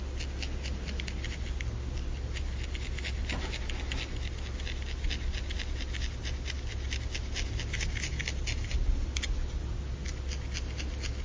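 Felting needle repeatedly pricking into wool: a fast run of faint, crisp little pokes, over a low steady hum.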